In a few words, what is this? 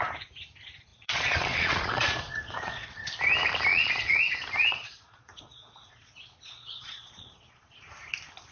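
birds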